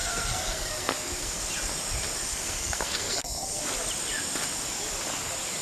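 Outdoor rural ambience: scattered faint bird chirps and calls over a steady high insect buzz, with a low, uneven rumble underneath.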